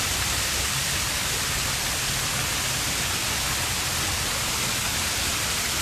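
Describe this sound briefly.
River water flowing in a shallow stream, a steady even hiss without breaks.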